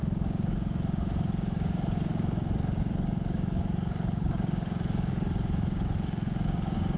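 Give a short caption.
Steady, unchanging low drone of an engine running at idle.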